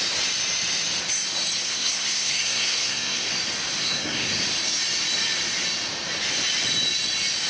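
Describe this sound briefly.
Loaded rock gondola cars of a freight train rolling past.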